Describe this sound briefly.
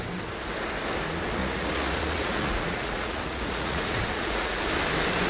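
Heavy rain on a moving car and its tyres on the wet road, heard from inside the car as a steady rushing hiss that swells slightly now and then.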